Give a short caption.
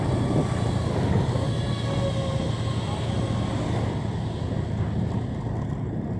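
Steady low engine and road rumble from a vehicle travelling along a street.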